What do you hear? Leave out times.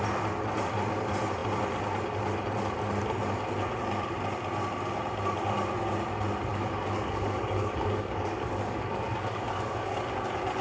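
Electric meat grinder running steadily under load as it forces ice cream through its cutting plate, with a low motor hum.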